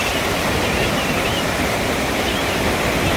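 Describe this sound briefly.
Small waves breaking and washing up a sandy beach in a steady rush of surf.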